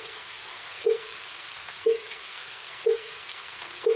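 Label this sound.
wooden fish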